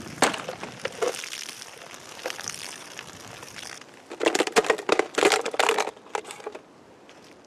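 Water gushing out of a knife-punctured plastic bottle and splashing onto dry leaves, stopping about three and a half seconds in. Then the emptied plastic bottle crinkles and crackles loudly for a couple of seconds as it collapses.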